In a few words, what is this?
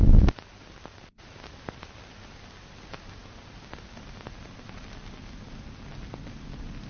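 rumble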